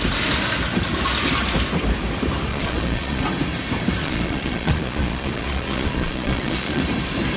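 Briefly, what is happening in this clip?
Freight train of tank cars rolling past at close range: wheels rumbling steadily on the rails.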